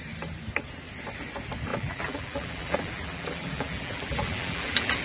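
Pestle grinding and pressing sambal in a cobek mortar, with irregular small clicks and knocks as it scrapes and taps against the bowl.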